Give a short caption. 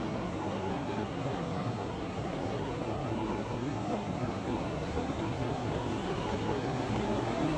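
Steady wind rush buffeting a Garmin VIRB action camera's microphone at about 55 mph, a loud, even roar with no clear engine note.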